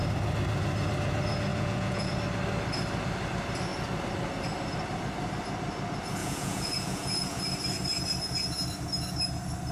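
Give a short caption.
Passenger train hauled by a 2TE10L diesel locomotive going by.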